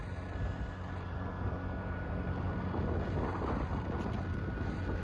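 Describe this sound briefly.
Vehicle engine hum and road noise while travelling along a highway, with wind buffeting the microphone.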